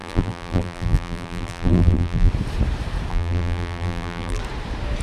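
Wind buffeting the camera microphone in low, uneven rumbles, gusting harder from about one and a half seconds in.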